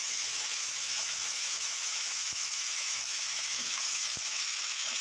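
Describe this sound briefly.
Whole spices and fresh mint leaves sizzling steadily in hot oil in an aluminium pressure cooker, stirred with a wooden spatula.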